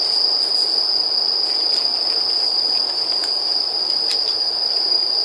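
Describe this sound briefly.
Crickets chirring in one unbroken, high, steady trill.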